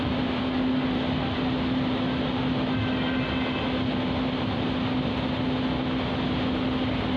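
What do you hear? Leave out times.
Passenger train coaches rolling past alongside a platform: the steady rumble and rattle of wheels on the rails, with a steady low hum underneath.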